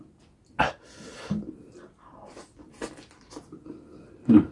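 Close-miked chewing and wet lip-smacking of soft, spicy food, with a few sharp mouth smacks or sniffs: one about a second in, one at three seconds and a louder one near the end.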